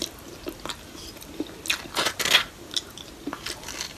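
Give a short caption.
Close-up chewing of a nori-wrapped sushi roll with avocado: soft wet mouth sounds and small clicks.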